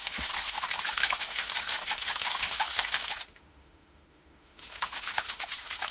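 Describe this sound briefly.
Oil mixture with softgel capsules sloshing inside a plastic bottle as it is shaken by hand, in three long bouts after a brief first shake, with one sharp knock just before the last bout.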